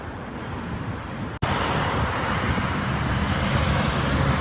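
Road traffic noise from cars driving past on a city street. A quieter stretch of outdoor noise gives way abruptly to louder traffic about one and a half seconds in.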